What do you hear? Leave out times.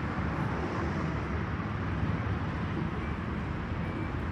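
Steady outdoor background noise: an even low rumble and hiss with no distinct events.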